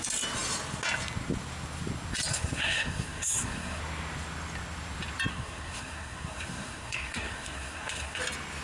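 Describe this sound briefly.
Small metal parts of a lawn edger's blade assembly clinking and clicking as they are handled and set down on paving stones during a blade change.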